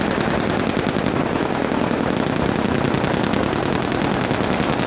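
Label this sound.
machine gun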